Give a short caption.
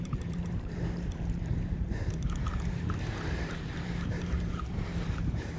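A Penn spinning reel being cranked against a big fish on the line, giving a low, rhythmic gear hum in short repeating pulses. Wind buffets the microphone throughout.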